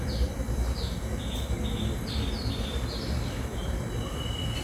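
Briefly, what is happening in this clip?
Small birds chirping.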